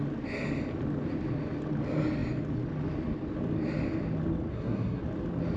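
Riding noise from an e-bike under way: wind buffeting the microphone over a steady low hum. A single sharp click comes near the end.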